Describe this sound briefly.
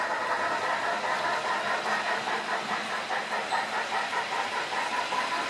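HO-scale Erie Triplex model's ESU LokSound decoder sound through its onboard speaker.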